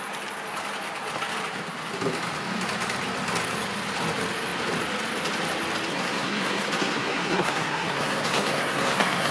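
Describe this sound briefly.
Model train running along the track.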